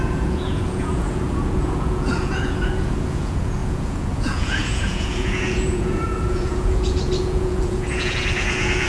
Soundscapes > Nature
Recorded in a densely-forested park during the day, some birds and general park ambience with some people chatting in a background. Recorded with Reynolds 2nd Order Ambisonics microphone, the audio file has 9 tracks, already encoded into B-Format Ambisonics. Can be encoded into binaural format.